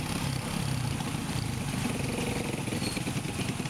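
Small motorcycles and a car driving slowly past, their engines running steadily.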